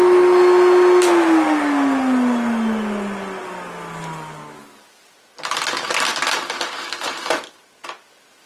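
1980s Hitachi Stowaway bagless cylinder vacuum cleaner running with a steady whine, then switched off with a click a little over half a second in; the motor's whine falls in pitch and fades as it spins down over about four seconds. Then a couple of seconds of handling rustles and a short click near the end.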